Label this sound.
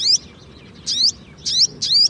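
sunbird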